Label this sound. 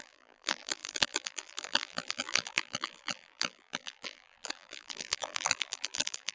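paintball marker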